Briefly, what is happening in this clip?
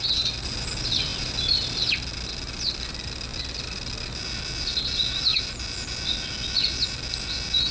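Small garden birds chirping: scattered short, high chirps and a few quick downward-sweeping calls, over a faint steady hiss.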